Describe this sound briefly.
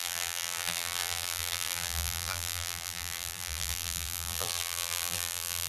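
Shredded enoki mushroom, potato and carrot batter sizzling in hot oil in a non-stick frying pan.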